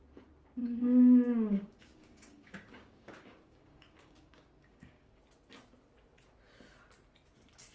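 A long hummed "mmm" of enjoyment about half a second in, followed by soft, scattered clicks, cracks and wet squishes of shrimp and crawfish shells being peeled by hand and of the meat being eaten.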